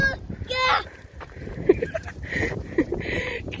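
A toddler's short, high-pitched vocal calls, mostly in the first second, over a steady low rumble of wind on the microphone.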